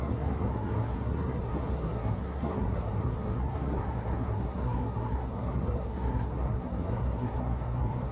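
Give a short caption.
Electric rack-railway railcar running downhill, heard from the driver's cab.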